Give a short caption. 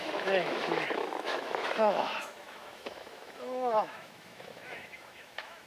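Excited voices shouting and whooping over one another, with a few sharp knocks among them.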